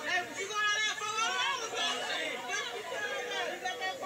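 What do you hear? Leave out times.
Chatter of several people talking over one another.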